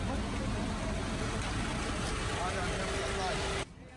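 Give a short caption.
Crowd babble of many people talking over steady low vehicle noise and a faint held hum.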